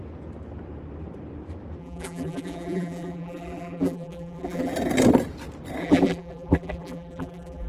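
Irregular plastic clicks, crackles and scrapes from a plastic seedling cell tray being handled and set down, loudest for a couple of seconds past the middle with one sharp click, over a steady low hum.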